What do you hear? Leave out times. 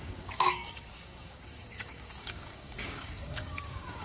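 Close-up eating sounds of a hand-eaten rice meal: chewing, wet mouth smacks and small clicks of fingers and plates.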